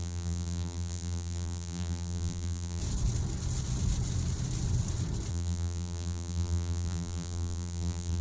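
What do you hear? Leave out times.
Steady road noise inside a car's cabin at highway speed on a rain-soaked road: a low rumble of tyres and engine under a steady high hiss of wet tyres and rain.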